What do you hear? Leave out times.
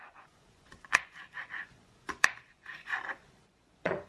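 Serrated kitchen knife cutting broccoli florets on a plastic cutting board: about five sharp knocks of the blade hitting the board, with short crisp crunching and scraping as it saws through the stems between them.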